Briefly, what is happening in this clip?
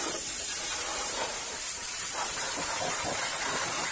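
High-pressure washer jet spraying a truck engine bay: a steady, loud hiss of water striking metal, hoses and wiring.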